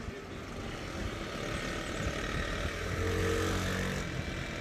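Road and traffic noise heard from inside a moving car. A small motorcycle's engine passes close alongside and is loudest a little past the middle.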